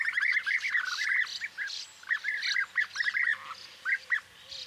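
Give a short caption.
A group of European bee-eaters calling: many short, repeated notes overlapping one another.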